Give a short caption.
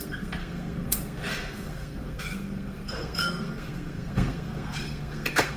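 Stainless-steel serving tongs clicking and clinking against porcelain platters and a plate: a scattered string of sharp metallic clinks, some with a short ring, over a low steady hum.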